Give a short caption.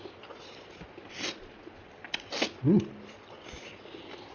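A man eating: chewing, with scattered short mouth clicks and smacks.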